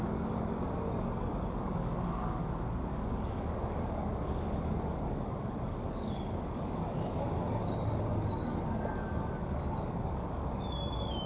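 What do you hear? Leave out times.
Busy city road traffic: a steady rumble of passing vehicles.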